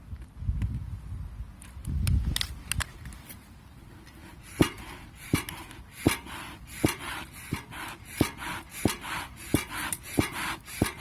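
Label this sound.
bee smoker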